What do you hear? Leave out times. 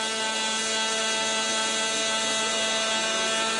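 Robotic MIG welding arc from a KUKA arc-welding robot.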